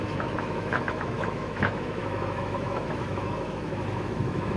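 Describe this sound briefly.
JCB 3DX backhoe loader's diesel engine running steadily as the backhoe digs.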